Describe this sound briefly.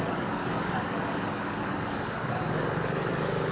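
A Suzuki Smash underbone motorcycle's small single-cylinder four-stroke engine running on the move, with wind and road noise on the microphone and surrounding street traffic.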